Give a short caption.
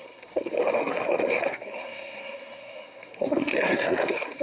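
A scuba diver's exhaled bubbles from the regulator, heard underwater.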